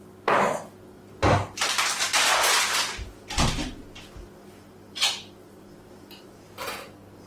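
Kitchen clean-up: a wall cupboard door knocking shut and things being put away and set down, a string of separate knocks and clatters with a longer stretch of noise about one and a half seconds in.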